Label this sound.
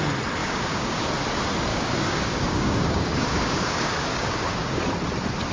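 sea waves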